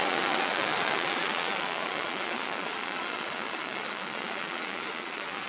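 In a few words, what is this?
freight train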